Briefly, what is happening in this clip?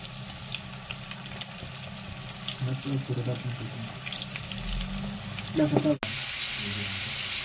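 Chicken pieces coated in maize flour deep-frying in hot oil: a steady sizzle with scattered crackles and pops.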